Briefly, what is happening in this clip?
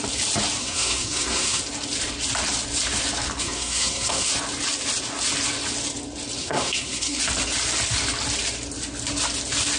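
A plastic-gloved hand squishing and turning chicken pieces in a thick mustard marinade in a plastic bowl: irregular wet squishing and crinkling.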